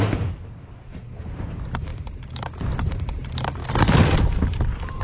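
Giant devil's toothpaste reaction erupting out of a tall tower: a steady deep rumble with many sharp pops and splatters over it, getting louder about four seconds in.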